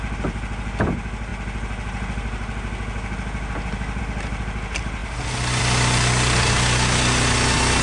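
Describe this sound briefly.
Woodland Mills HM130 portable bandsaw mill's gasoline engine idling steadily.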